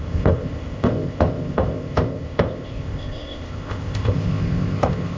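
Meat cleaver chopping roast duck on a thick round chopping block: a run of sharp chops, about two a second, then a short pause and three more chops near the end.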